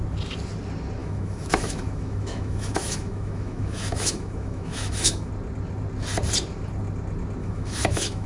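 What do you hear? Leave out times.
Chef's knife slicing food on a wooden chopping board.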